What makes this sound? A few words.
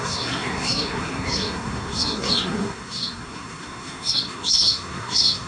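house sparrow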